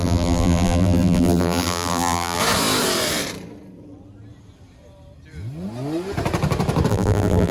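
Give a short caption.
Car engines accelerating hard. One car revs up, shifts and revs up again.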